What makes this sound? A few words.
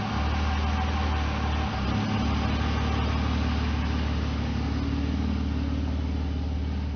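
truck engine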